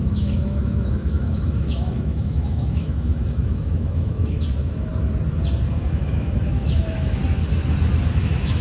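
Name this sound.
engine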